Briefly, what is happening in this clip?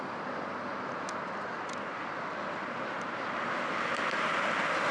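Jet airliner engines heard across an airfield as airliners taxi and take off.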